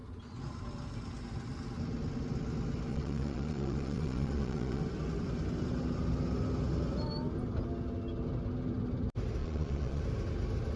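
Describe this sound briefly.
Lorry engine and road noise heard from inside the cab while driving.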